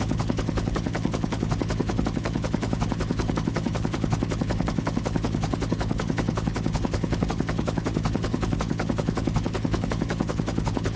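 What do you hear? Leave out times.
Helicopter rotor running steadily: a rapid, even train of blade thumps over a steady low drone.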